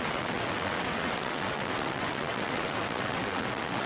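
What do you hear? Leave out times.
Steady rushing of white-water river rapids, an even roar of water.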